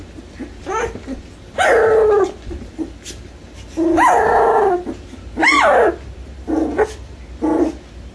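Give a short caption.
Young poodle puppies whimpering and yelping: a string of short, high cries that slide down in pitch.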